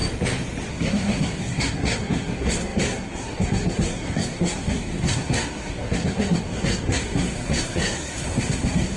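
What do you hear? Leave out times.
Freight train of loaded container flatcars passing close by: a continuous rumble with the wheels clacking over the rail joints again and again.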